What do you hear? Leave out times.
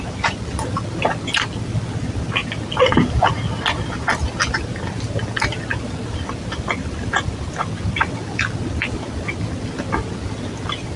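Close-miked eating of chicken curry and rice by hand: many quick, irregular wet smacks and clicks of chewing, with a few longer squelching stretches.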